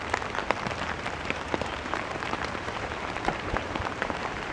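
Rain falling on fallen leaves in woodland: a steady hiss with many scattered, sharp drop ticks.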